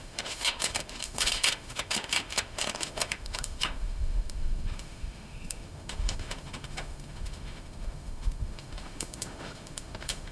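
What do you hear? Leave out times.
Metal clicking and clinking as a tall metal pot with a clip-latched lid and fold-out handle is handled on a stainless steel counter.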